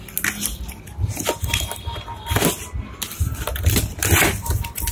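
Cardboard pen tablet box scraping and rustling as hands slide and turn it against its paper sleeve, in several irregular strokes, the loudest about four seconds in.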